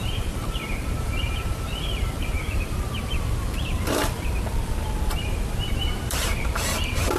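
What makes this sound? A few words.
lumber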